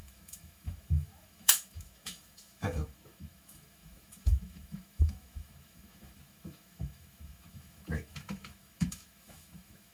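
Irregular handling knocks, low thumps and small clicks of a OnePlus 3 smartphone's replacement screen being pressed and fitted into the phone's back case, with one sharp click about one and a half seconds in. The knocking dies down near the end.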